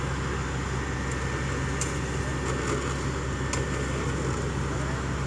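Borewell drilling rig running steadily with a low, even machine hum, with a couple of sharp metallic clicks about one and a half and three and a half seconds in.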